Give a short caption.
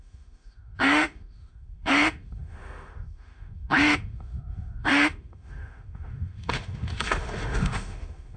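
Mallard-hen quacking, loud and close: a quick run of about five quacks.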